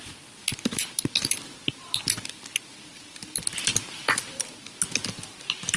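Computer keyboard typing: an irregular run of short keystroke clicks starting about half a second in.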